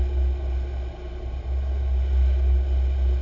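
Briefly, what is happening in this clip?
Sportfishing boat's engines running steadily under way, a constant drone with a low rumble that swells and dips.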